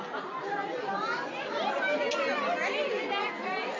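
A group of young children talking at once: overlapping chatter with no single voice standing out.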